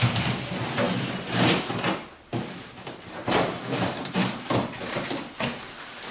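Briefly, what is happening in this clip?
Large cardboard shipping box being opened by hand: its flaps pulled apart and folded back in a run of sudden cardboard scrapes and rustles.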